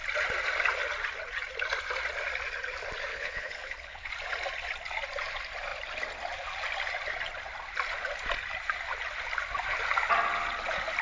Náplavka, Underwater sounds of Vltava - feeding of gulls
Feeding of gulls and swans recorded with underwater microphone in the freezy afternoon in Smichov.
23 November 2008, ~18:00